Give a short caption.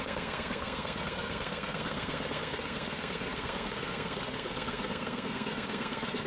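Kaman K-MAX helicopter flying with a slung cargo load: its two intermeshing rotors give a fast, steady beat over the hiss of its turbine engine.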